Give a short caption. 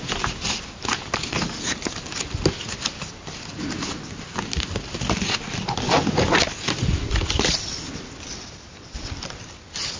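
Palm leaf strips rustling and crinkling as they are folded and pulled through a woven palm pineapple by hand, in faint, irregular crackles and scrapes.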